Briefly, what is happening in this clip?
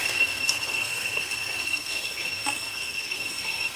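A steady high-pitched insect drone over forest ambience.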